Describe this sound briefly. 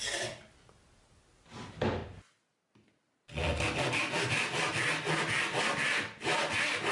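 Japanese pull saw cutting across a bundle of thin wooden kumiko strips in quick, even strokes, the teeth rasping through the wood.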